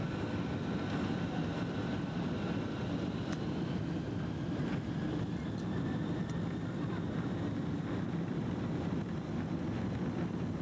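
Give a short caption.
Boeing 747 jet engines heard inside the cabin from a window seat as the airliner moves along the ground: a steady loud rumble.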